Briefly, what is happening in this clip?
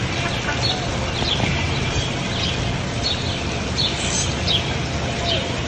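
Ducklings peeping.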